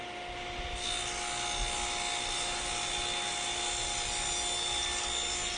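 Table saw running with a steady whine, its blade cutting through a block of wood held upright in a clamped jig. The cutting noise starts about half a second in, breaks off briefly near the end, and starts again.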